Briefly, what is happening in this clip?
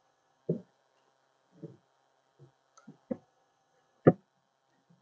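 Irregular knocks and taps of a wooden beehive frame and its wire-tensioning jig being handled on a wooden workbench. There are about seven short knocks.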